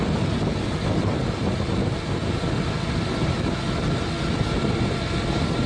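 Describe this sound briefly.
Honda CTX700N's 670 cc parallel-twin engine running steadily at a road cruise of about 30 mph, mixed with wind and road noise, as picked up by a camera on the handlebars.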